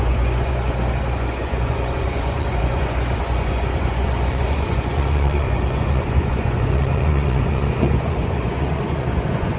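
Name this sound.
dump truck engine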